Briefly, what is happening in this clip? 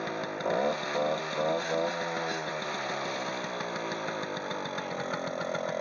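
Simson SR2 moped's small two-stroke single-cylinder engine warming up, heard at the exhaust.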